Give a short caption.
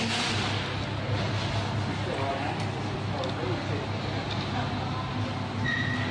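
Restaurant background: indistinct voices over a steady low hum.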